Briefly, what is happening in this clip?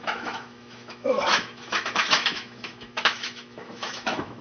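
Small metal hand tools clinking and clicking as they are handled.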